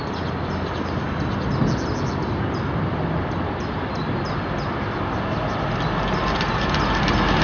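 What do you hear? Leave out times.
Container freight train rolling past, wagon after wagon, with a steady rumbling noise of wheels on the track.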